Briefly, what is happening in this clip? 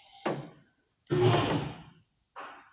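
Metal knocks from a car frame-straightening rack pulling a bent bumper with chains under tension.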